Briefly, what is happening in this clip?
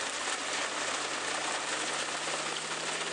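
Large crane-fed wood chipper chipping brushwood and branches: a loud, continuous, dense rattling crackle of wood being cut, over the steady drone of its engine.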